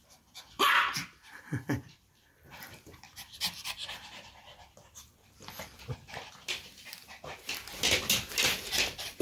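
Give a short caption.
Two dogs, a corgi and a small long-haired dog, play-wrestling.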